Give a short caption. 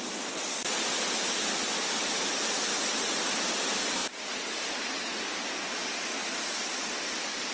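Floodwater discharging from the Three Gorges Dam's outlets: a steady, loud rush of jetting and churning water. The sound shifts abruptly in level and tone several times.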